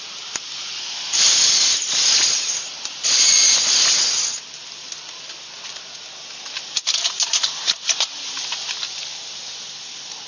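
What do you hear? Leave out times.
Corded electric drill boring into a wooden plank, run in trigger bursts.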